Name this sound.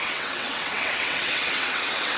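steam locomotive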